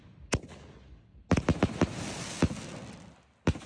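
Aerial fireworks launching and bursting: a string of sharp bangs, one about half a second in, a rapid cluster of several over a crackling hiss around the middle, and a last loud bang near the end.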